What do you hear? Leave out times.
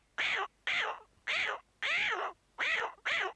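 A man's mouth imitation of an owl.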